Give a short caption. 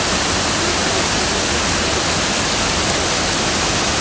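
Waterfall.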